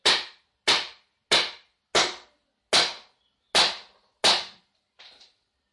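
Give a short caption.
A small hammer striking, driving nails into the thin plywood of a wooden miniature house model.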